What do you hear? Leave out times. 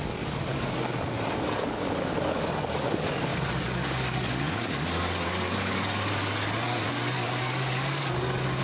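Suzuki GSX-R600 motorcycle engine, an inline-four, driving an off-road buggy, its pitch rising and falling again and again as it accelerates and eases off.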